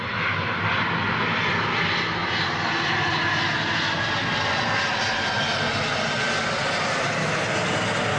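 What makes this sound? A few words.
jet airliner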